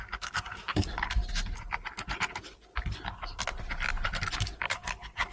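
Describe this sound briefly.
Small screwdriver backing screws out of a Bluetooth speaker's plastic housing: irregular light clicks and scratches of the bit and screws.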